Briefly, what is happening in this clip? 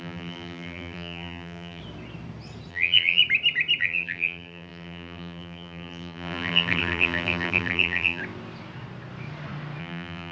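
Sooty-headed bulbul (kutilang) singing.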